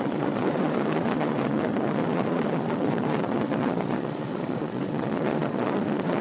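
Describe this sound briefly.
Steady rush of wind and road noise from a vehicle moving at speed along a paved road.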